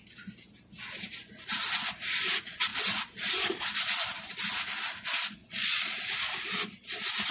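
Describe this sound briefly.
A towel rubbing and scrubbing the top rim of a white plastic sink drain tailpiece, cleaning the sealing surface, in uneven strokes with short pauses.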